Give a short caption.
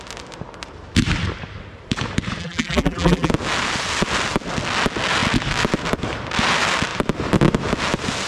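Fireworks display: rapid, near-continuous bangs of aerial shells being launched and bursting, mixed with crackle.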